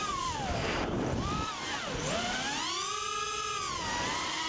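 Race quadcopter's Cobra 2204 2300kv brushless motors spinning tri-blade props, their whine rising and falling in pitch with the throttle: dropping to a rough low about a second in, then climbing back to a high, held whine before easing down near the end.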